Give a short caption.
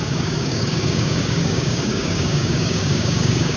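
Steady rushing background noise with a low hum underneath, even throughout, with no monkey calls or distinct sounds standing out.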